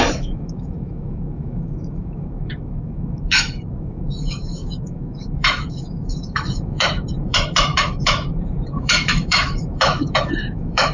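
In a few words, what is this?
kitchen shears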